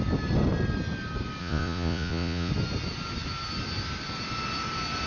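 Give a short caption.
Twin-engine fast jet taking off on full power with reheat (afterburners lit).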